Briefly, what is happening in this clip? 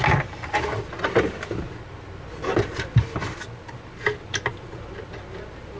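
Hands handling an opened plastic Bluetooth speaker housing and plugging its wire connectors: scattered light clicks and knocks.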